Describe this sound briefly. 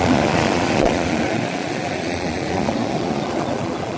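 Small waves breaking and washing up a sand-and-pebble beach.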